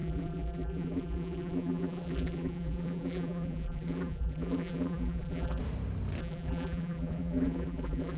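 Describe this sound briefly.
ATV engine running under way, its pitch rising and falling as the throttle changes, with scattered clicks and knocks on top.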